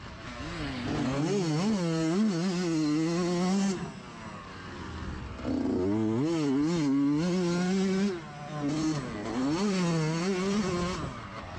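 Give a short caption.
Yamaha YZ125X two-stroke single-cylinder engine revving up and falling back over and over as the rider works the throttle and gears through the turns, with several brief throttle cuts. Heard from on the bike.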